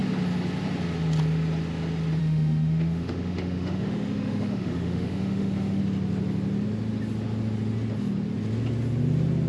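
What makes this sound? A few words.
buggy engine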